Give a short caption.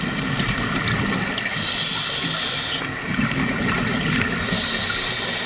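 Scuba breathing through a regulator underwater.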